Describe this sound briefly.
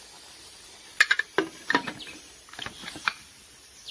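Sharp metal clicks and knocks as the lid and whistle weight of an aluminium pressure cooker are fitted.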